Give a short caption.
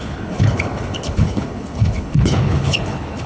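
Badminton rally in an indoor arena.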